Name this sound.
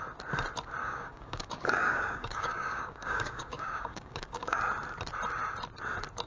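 crow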